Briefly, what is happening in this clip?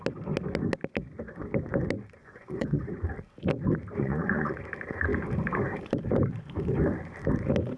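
Muffled sloshing and rushing of water around a camera held under the surface, with many sharp clicks and knocks.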